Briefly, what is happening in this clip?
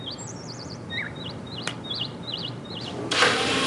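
Small birds chirping with short, repeated high calls.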